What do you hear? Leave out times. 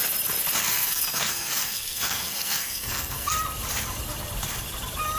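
Dry leaf litter and twigs rustling and crackling as hands work the forest floor.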